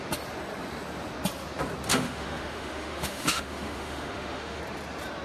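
Hot foil stamping machine running: a steady hum and noise with a few sharp mechanical clicks and clanks at uneven intervals, the loudest two near the middle.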